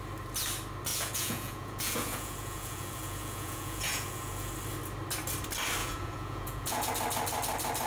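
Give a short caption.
Automatic bag-packaging machine running: a steady motor hum, with sharp clacks and bursts of air hiss from its pneumatic cylinders.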